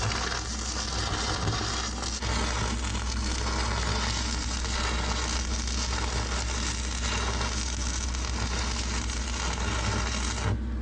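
Stick-welding arc crackling and hissing steadily as a run is laid on a steel bucket with a new rod, cutting off about a second before the end. A steady low hum sits under it.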